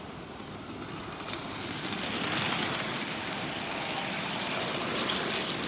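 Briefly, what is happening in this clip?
HO scale model train of a Union Pacific 806 locomotive and freight cars running on sectional track, a steady whirring rumble of motor and wheels on rail.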